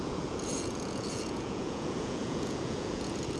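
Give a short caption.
Steady rush of breaking surf, an even noise that holds at one level throughout, with short faint higher hissing patches now and then.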